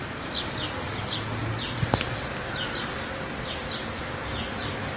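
Short high chirps, each sliding downward, repeating about twice a second over a steady outdoor hiss, with a single sharp click about two seconds in.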